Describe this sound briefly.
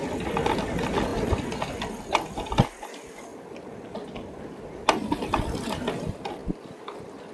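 Wind rumbling on the microphone of a moving folding bicycle, with scattered clicks and rattles from the bike.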